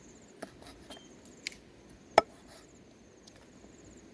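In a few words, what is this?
cleaver chopping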